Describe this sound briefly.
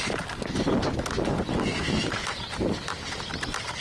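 Footsteps of someone hurrying along a path with a handheld camera, heard as uneven clicks and knocks over a low rumble of handling noise, with faint indistinct voices.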